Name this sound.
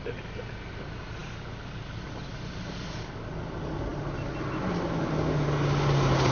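rally car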